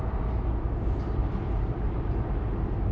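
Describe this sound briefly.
Low rumble of wind on the microphone outdoors.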